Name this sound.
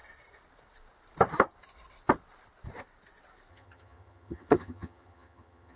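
wood knocks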